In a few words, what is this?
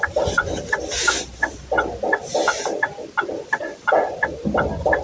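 ticking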